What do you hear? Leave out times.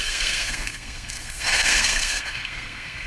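Skis hissing and scraping over snow on a fast downhill run, with wind buffeting the microphone in a steady low rumble.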